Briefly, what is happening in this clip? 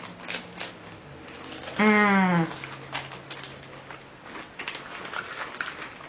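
Snack wrapper crinkling and rustling as it is handled, in many small crackles.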